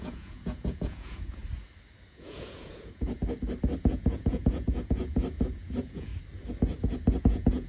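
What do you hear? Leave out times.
Graphite pencil hatching on drawing paper.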